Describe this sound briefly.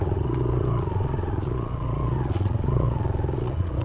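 Motorcycle engine running at low speed over a rocky track, its pitch rising and falling with the throttle. Stones clack against the bike now and then.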